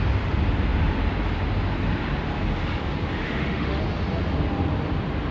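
Steady hum of city traffic, an even rushing noise with no distinct events.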